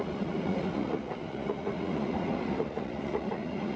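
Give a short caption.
Indonesian diesel passenger train passing at close range.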